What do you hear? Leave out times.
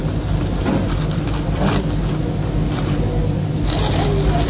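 Fast-food restaurant ambience while eating: a steady low hum under light clicking and clatter of a plastic fork and cardboard food box, with faint voices in the background.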